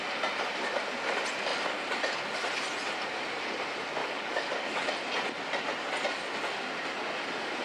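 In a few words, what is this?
train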